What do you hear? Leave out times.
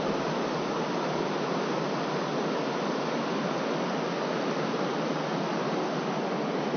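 Steady rush of whitewater river rapids.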